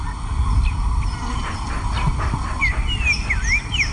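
Small birds chirping in a quick run of short rising and falling calls, over a steady low rumble.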